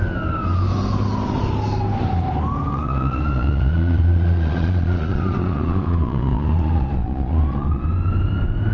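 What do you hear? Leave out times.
Fire truck responding: its diesel engine rumbles.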